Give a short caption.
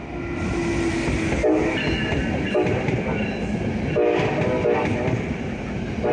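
SEPTA Regional Rail push-pull train passing close by at speed, with loud wheel rumble and clatter that swells as the locomotive arrives. Several brief tonal sounds come and go over the rumble.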